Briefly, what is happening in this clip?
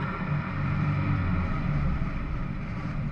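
R56 Mini Cooper S 1.6-litre turbocharged four-cylinder engine pulling through the gears, its revs rising and falling several times. Short puffs of turbo blow-off valve flutter come at some of the shifts.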